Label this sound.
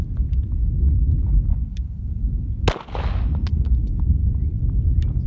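pistol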